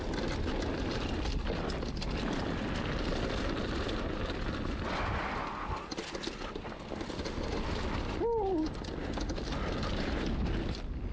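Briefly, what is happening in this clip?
Downhill mountain bike rolling down a rough trail: loud crunching of tyres on dirt and gravel, with wind buffeting the microphone.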